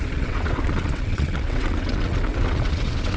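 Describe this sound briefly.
Mountain bike rolling down a dirt trail.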